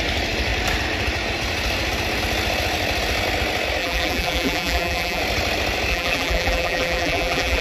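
Engine running steadily at an even pitch, heard from inside a side-by-side's closed cab.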